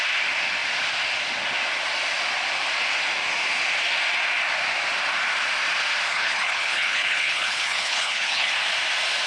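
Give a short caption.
Boeing 737-800's CFM56-7B turbofan engines running at taxi power as it rolls past, a steady, loud jet rush.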